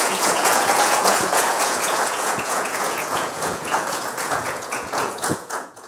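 Audience applauding, the clapping slowly thinning and fading, then cutting off suddenly near the end.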